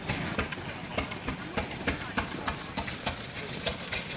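Antique engine running steadily with a regular sharp knocking beat, about three knocks a second.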